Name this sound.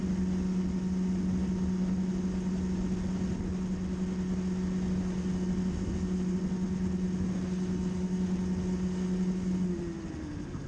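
kart engine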